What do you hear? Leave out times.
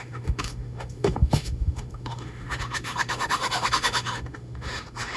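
Card stock and paper scraps being handled on a craft table.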